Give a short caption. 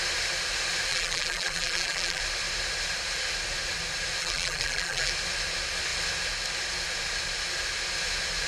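Porsche 911 (996) at speed: a steady rush of wind and road noise over the flat-six engine.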